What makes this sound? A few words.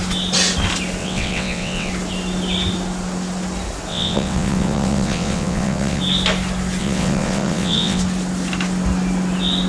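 bird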